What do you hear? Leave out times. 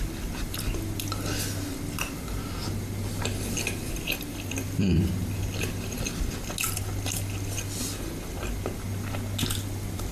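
Close-up eating sounds: chewing and crunching food, with short clicks of a spoon against steel bowls.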